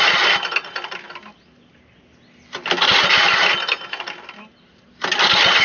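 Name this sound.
small engine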